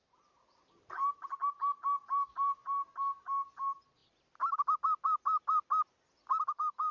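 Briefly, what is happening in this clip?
Zebra doves (perkutut) cooing.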